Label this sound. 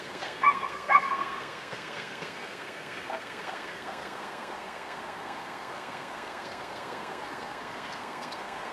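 dog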